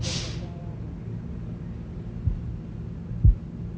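A steady low motor hum, with a short burst of hiss near the start and two dull low thumps about a second apart near the end, the second one the loudest.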